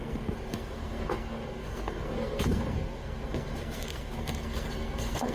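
Brown paper and cardboard packaging being handled and pulled open by hand: scattered rustles and crinkles, with a louder thump about two and a half seconds in and another sharp crinkle near the end, over a steady low hum.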